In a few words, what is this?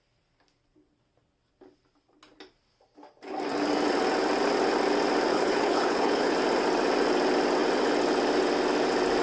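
sewing machine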